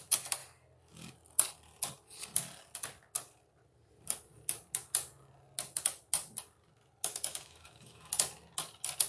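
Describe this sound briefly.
Two Beyblade spinning tops clattering against each other and the walls of a plastic stadium in bursts of sharp clicks.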